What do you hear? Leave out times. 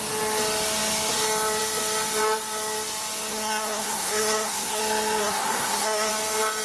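Compressed-air interior cleaning gun (Tornador type) hissing steadily as it sprays cleaning solution into a car's door panel.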